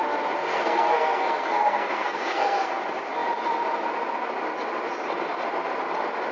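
Steady road and tyre noise heard inside the cabin of a moving car, with a thin whistle-like tone that comes and goes.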